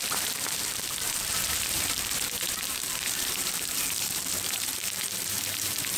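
Splash pad water jets spraying, a steady hiss with many small droplets pattering onto the wet concrete pad.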